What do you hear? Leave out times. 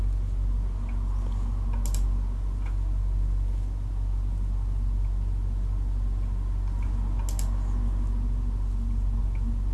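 Steady low hum with a few computer mouse clicks over it.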